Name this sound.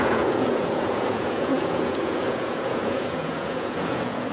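honey bees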